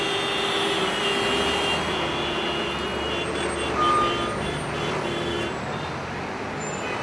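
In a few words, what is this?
road traffic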